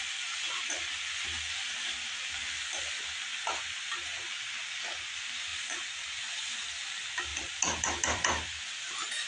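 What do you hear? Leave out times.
Chopped vegetables frying with a steady sizzle in a metal kadai on a gas stove, with a spatula scraping and clicking against the pan as they are stirred.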